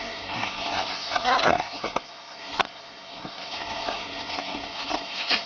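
Dogs scrabbling and rustling through dry grass and brush as they search a hole for a mouse, an uneven crackling patter, with two sharp clicks a little after one and a half and two and a half seconds in.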